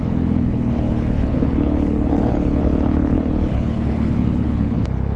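Suzuki DR-Z400SM's single-cylinder four-stroke engine running steadily at riding speed, its pitch shifting slightly with the throttle, heard from the rider's seat with wind noise.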